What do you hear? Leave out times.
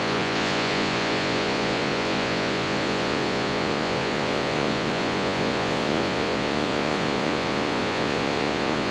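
Steady rushing of Fukuroda Falls' cascading water.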